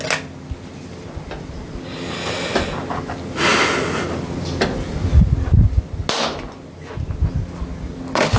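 Sharp electrical snaps from a capacitor bank charged to about 250 volts DC being discharged through a hand-held probe into a circuit board: a few snaps, the loudest near the end, with low knocks and handling noise between them.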